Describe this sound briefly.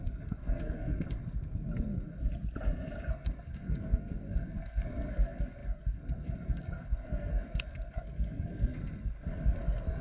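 Muffled underwater rumble of water moving against a chest-mounted action camera's housing while snorkeling.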